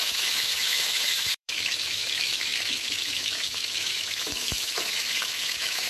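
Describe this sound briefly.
Whole small brinjals (baby eggplants) sizzling as they fry in hot oil in a metal pan: a steady loud hiss with scattered clicks and scrapes of a spatula stirring them.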